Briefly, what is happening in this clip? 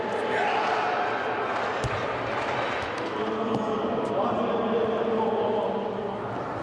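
Many voices talking at once in a large echoing sports hall.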